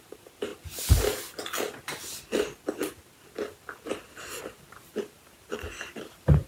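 A person chewing a crunchy sweet with the mouth close to the microphone: a run of quiet crunches, about two to three a second, the loudest about a second in.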